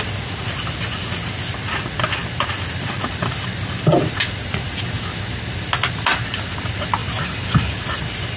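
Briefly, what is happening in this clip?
Screwdriver working screws out of a plastic speedometer housing: irregular sharp clicks and small ticks as the screws turn and are set down on the workbench, over a faint steady high-pitched whine.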